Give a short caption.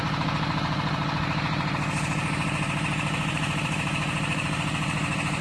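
Tractor engine running steadily under load, powering a tractor-mounted hydraulic well drilling rig as it drills.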